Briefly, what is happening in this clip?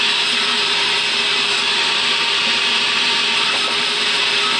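Sawmill band saw running and ripping fibrous terap timber into planks: a loud, steady machine noise with a constant hum under it.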